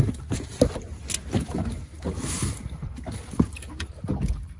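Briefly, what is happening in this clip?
Scattered knocks and thumps on a small fishing boat's deck and hull over a low rumble of wind and water.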